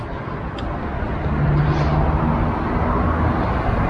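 A motor vehicle's engine running close by, a low rumble that grows louder from about a second in, with a couple of faint clicks near the start.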